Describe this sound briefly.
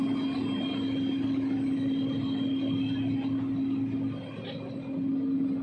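Articulated dump truck's diesel engine idling steadily, with a constant hum over the engine noise.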